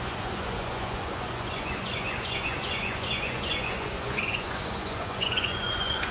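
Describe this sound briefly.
Wild songbirds calling and singing: repeated short trills and high, thin chips over a steady outdoor background hiss.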